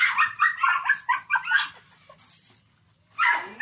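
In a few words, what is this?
dog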